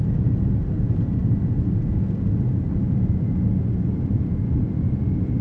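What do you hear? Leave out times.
Cabin noise of a Boeing 787-9 under takeoff power: its GE GEnx engines and the airflow making a loud, steady, deep rush as it rolls, lifts off and climbs.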